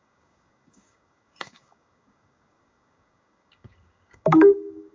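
Computer mouse clicks picked up by a laptop microphone: one sharp click about one and a half seconds in, then a louder cluster of clicks near the end, followed by a short low tone.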